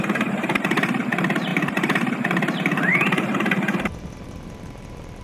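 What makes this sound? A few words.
tractor engine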